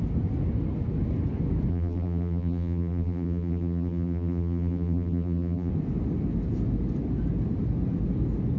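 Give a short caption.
Steady cabin noise inside an Airbus A320-214, heard from a window seat: a low, even rumble of its CFM56 engines and airflow.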